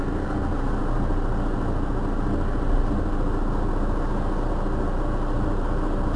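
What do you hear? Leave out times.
Mercedes-Benz Citaro city bus engine idling steadily while the bus stands at a stop, heard from behind the bus.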